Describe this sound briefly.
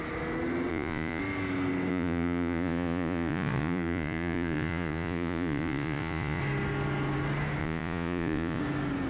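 Snowmobile engine running under way, its pitch dipping and climbing again several times as the throttle eases and opens, with a steady high whine alongside.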